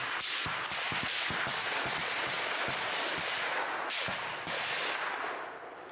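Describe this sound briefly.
Gunfire in combat.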